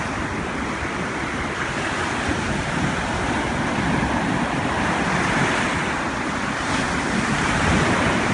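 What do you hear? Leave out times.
Ocean surf breaking and washing in the shallows, a steady rush of water that swells and eases as each wave comes through.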